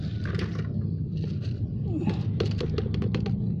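Thin plastic bottle pot crinkling as it is squeezed and twisted to free a water spinach root ball and its soil, with a few rustles at first and then a quick run of sharp crackles past the middle.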